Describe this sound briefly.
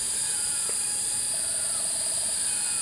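Forest ambience: a steady high insect drone.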